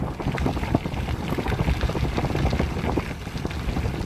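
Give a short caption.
Bicycle tyres rolling on a wet dirt and gravel road, a steady gritty, splashy hiss with scattered sharp clicks from the bike and grit.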